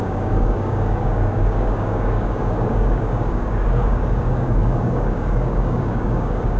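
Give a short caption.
Steady road and engine noise inside a moving car, picked up by a dashcam, at around 40 to 50 mph.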